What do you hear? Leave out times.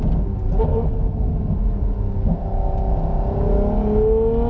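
Ferrari F12 Berlinetta's naturally aspirated V12 through an IPE Innotech valved exhaust, heard from inside the cabin under hard acceleration. The revs climb through the gears and fall sharply at each upshift, with a short crack at each shift.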